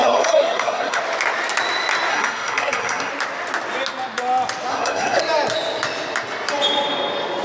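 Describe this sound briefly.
A handball bouncing repeatedly on a wooden sports-hall floor.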